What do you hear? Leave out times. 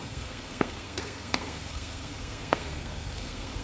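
Minced pork and sliced pork sausage stir-frying dry over high heat in a wok: a steady sizzle.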